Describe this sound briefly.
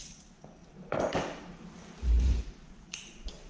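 A brush scrubbing a plastic chainsaw cover in a few short bursts of scraping, with small clicks and metallic clinks of hand tools and the plastic part being handled in between.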